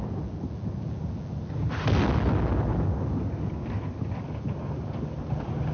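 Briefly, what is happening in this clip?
Artillery shell explosions.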